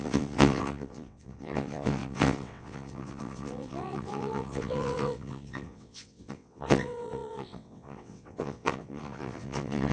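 A plastic Cozy Coupe toy car being rolled and handled, knocking and clattering over a doorway and deck boards in a string of sharp bumps. A few short high-pitched vocal calls come in the middle.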